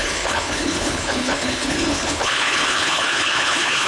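Anycubic FDM 3D printer running, its stepper motors whining in shifting tones as the print head moves. About halfway through, this gives way to a steady hiss.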